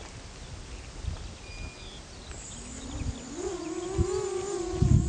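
Buzzing whine of an approaching XTRM210 FPV racing quadcopter's motors and props on a 4S battery, coming in about halfway through, rising in pitch and growing louder. Wind buffets the microphone in low gusts throughout.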